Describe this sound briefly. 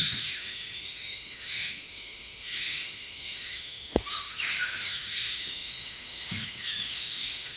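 Forest ambience: birds calling and chirping over a steady high insect hiss.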